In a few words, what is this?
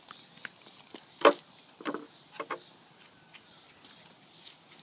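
bird song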